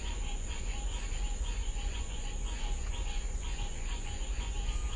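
Night insects, crickets, chirping in a steady chorus with an even pulsing rhythm, over a constant high hiss and a low hum.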